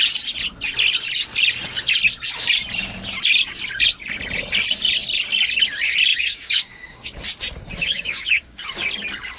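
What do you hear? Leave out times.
A flock of caged budgerigars chirping and warbling without pause.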